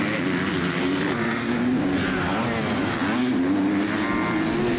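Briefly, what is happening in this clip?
Motocross bike engines racing on a dirt track, their pitch rising and falling constantly as riders open and close the throttle.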